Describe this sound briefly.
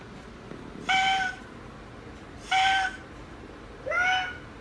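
Oriental Shorthair cat honking instead of meowing.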